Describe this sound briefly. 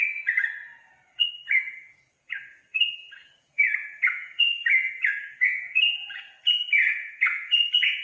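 Yellow-vented bulbul (trucukan) singing.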